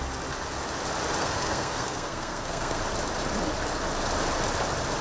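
Rain falling steadily on a wet road: an even hiss of rain with no breaks.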